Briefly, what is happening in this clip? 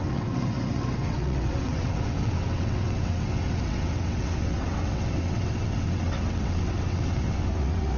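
Hitachi crawler excavator's diesel engine running steadily with a deep hum, with a higher steady tone that comes and goes.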